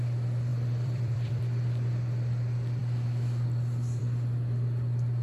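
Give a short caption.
A steady low hum that never changes.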